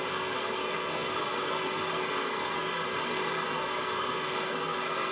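Steady electrical hum over a low hiss, with no other sound.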